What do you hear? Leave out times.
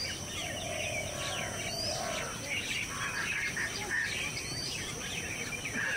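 Birds chirping and calling at many points.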